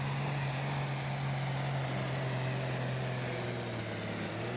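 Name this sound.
tractor engine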